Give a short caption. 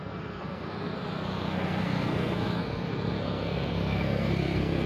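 A vehicle passing by on the road.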